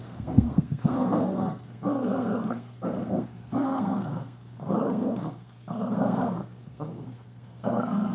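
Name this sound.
dog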